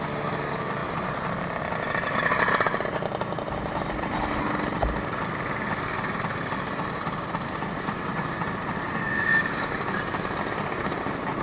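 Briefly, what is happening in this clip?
A procession of Vespa scooters riding past one after another, their small engines overlapping and rising and falling in pitch as each machine goes by.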